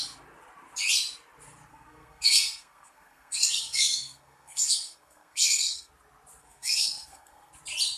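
A bird calling with short, harsh chirps, repeated about once a second.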